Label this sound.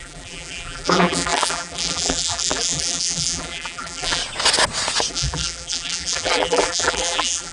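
animal chirping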